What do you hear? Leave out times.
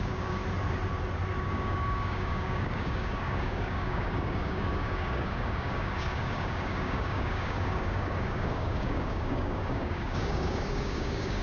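Red MSRTC state-transport bus ('Lalpari') on the highway, heard from inside: steady engine and road noise, heavy in the low end, with a faint steady whine.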